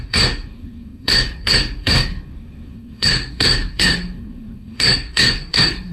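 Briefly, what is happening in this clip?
Small peen hammer tapping lightly on the rim of a steel final drive ring gear, working around it to knock the press-fit gear off the differential case.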